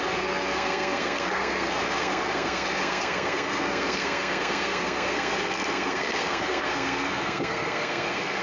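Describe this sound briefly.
Liebherr R926 compact excavator working with its bucket on a stony slope: the engine and hydraulics run steadily, the note stepping up and down in pitch as the arm moves.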